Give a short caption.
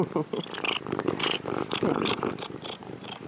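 Domestic tabby cat purring right against the microphone.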